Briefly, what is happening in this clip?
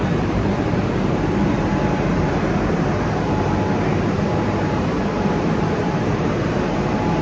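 Steady industrial noise from an aluminium melting furnace plant: a loud, even rumble with a faint steady whine.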